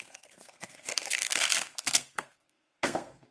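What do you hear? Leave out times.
Trading card packaging, a card box and a foil pack wrapper, being torn open and crinkled by hand. The ripping and rustling come in bouts.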